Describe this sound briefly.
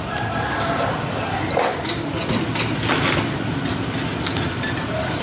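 Steady low mechanical hum in the background, with a few scattered clicks and knocks.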